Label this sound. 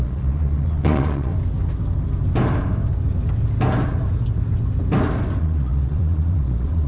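boat engine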